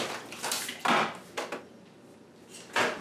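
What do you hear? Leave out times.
A string of short knocks and clunks from handling kitchenware and a microwave door.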